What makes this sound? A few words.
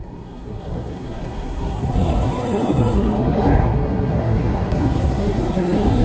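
ocean surf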